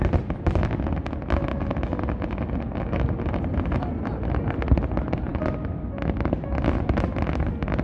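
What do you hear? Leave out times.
A fireworks display in a continuous barrage: aerial shells burst in rapid, overlapping bangs and crackles with no pause.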